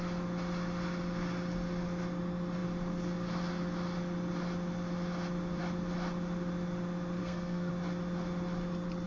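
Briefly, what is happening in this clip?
Steady electrical hum with a faint hiss from microsoldering bench equipment, and a few faint small handling sounds.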